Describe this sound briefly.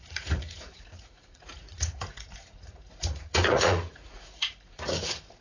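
A kitchen knife cutting and scraping through a trout on a wooden cutting board, with irregular knocks and taps of the blade and fish against the wood.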